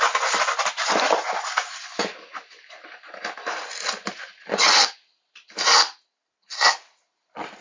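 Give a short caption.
A kraft cardboard mailer box with crinkle-paper filler being folded shut by hand.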